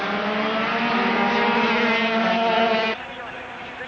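125cc two-stroke Grand Prix racing motorcycles at full throttle, a close, high-pitched engine note climbing gently in pitch. About three seconds in the sound cuts abruptly to a quieter, more distant drone of the pack.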